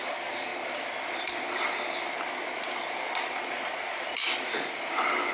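A few small, sharp clicks of metal tweezers on the parts of a quartz watch movement, the loudest about four seconds in, over faint room hiss.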